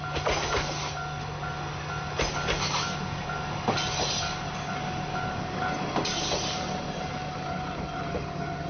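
KiHa 52 diesel railcar pulling away with its engine running steadily, while a railway crossing bell rings about twice a second. Several short bursts of hiss come and go over it.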